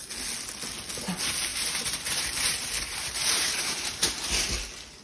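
Thin tissue paper rustling and crinkling as it is pulled off a rolled canvas, dying away near the end.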